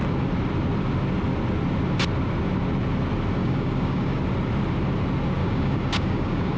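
Ultralight aircraft's engine and propeller droning steadily in cruise, heard in the cockpit. Two brief clicks cut through it, about four seconds apart.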